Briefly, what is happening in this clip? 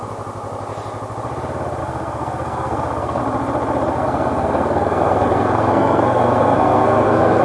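Motorcycle engine pulling away and accelerating, its note stepping through several gear changes, with wind rush on the microphone growing steadily louder as speed rises.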